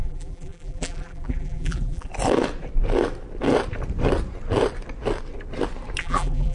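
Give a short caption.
Close-miked chewing and crunching of breaded vegan chicken tenders and crinkle fries.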